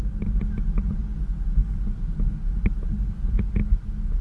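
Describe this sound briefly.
Car driving at road speed, heard from inside the cabin: a steady low rumble of tyre, road and engine noise.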